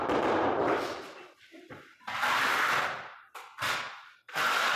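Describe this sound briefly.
Floor-tiling work: bursts of rapid, rough knocking and scraping against a porcelain floor tile and its bed.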